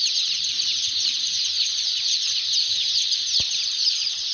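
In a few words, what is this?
chicks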